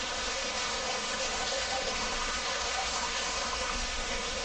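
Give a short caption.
Seawater trickling and bubbling in a live-seafood holding tank, over a steady buzzing hum.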